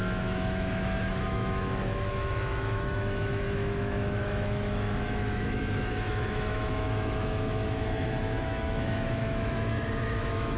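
Spec Miata race car's four-cylinder engine at full throttle, heard from inside the car, pulling through a gear with its note climbing slowly.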